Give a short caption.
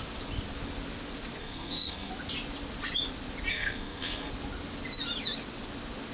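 Heavy rain making a steady, loud hiss on the plastic-covered hoop-house aviary.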